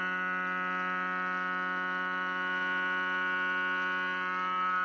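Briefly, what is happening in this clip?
AMR 500 supercharger aerator blower, belt-driven by a 1 hp three-phase induction motor on a Mitsubishi inverter, running with a steady whine of many tones.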